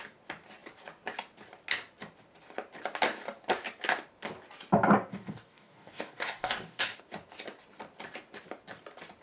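A tarot deck being shuffled by hand, the cards flicking and slapping against each other in quick, irregular strokes. A short vocal sound comes about halfway through.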